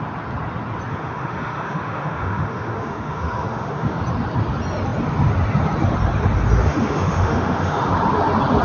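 Road traffic: a van and then a box delivery truck driving past on the street, the traffic noise growing louder toward the end. Birds chirp faintly over it.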